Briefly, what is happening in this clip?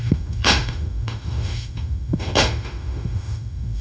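Plastic DVD cases being handled and set down: a scattered series of sharp clicks and taps, a few louder than the rest, with quiet between them.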